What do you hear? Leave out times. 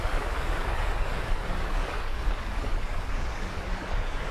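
Small waves washing up the sand at the water's edge.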